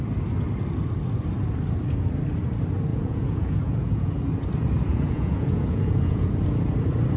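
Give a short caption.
Road traffic going by close at hand, cars and motorcycles.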